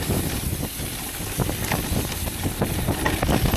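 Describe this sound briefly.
Mountain bike rolling fast down a damp dirt trail: tyre rumble, wind buffeting the camera's microphone, and frequent rattles and clatters of the bike over bumps.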